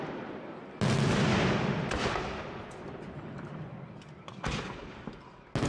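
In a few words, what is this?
fireworks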